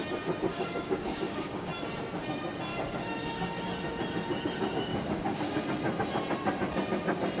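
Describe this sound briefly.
Steam locomotive hauling a train of coaches, its running and rail clatter steady throughout, with several held pitched tones over the rhythm.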